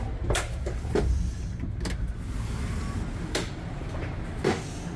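Steady low hum inside a stationary Bombardier BiLevel commuter coach, with about five scattered sharp knocks and clunks as someone walks through the end doors into the next car.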